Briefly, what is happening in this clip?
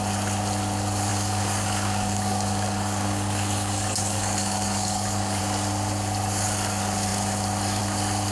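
Small minced-meat kebabs sizzling on a charcoal grill over a steady low hum.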